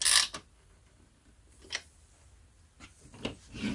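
GearWrench ratcheting wrench clicking in a quick burst as it is swung back on a bolt, with a fainter burst near two seconds. Near the end come a few light clicks and rattles as the assembled metal stool is handled.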